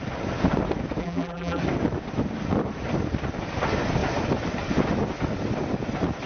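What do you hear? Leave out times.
Heritage train hauled by steam locomotive 53808 running downhill at speed: a steady rumble of wheels on the track with wind buffeting the microphone held out of the carriage window.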